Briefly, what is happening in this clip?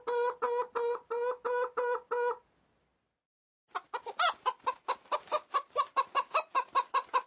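Domestic hen clucking.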